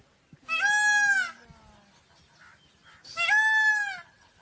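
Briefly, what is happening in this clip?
Indian peafowl calling.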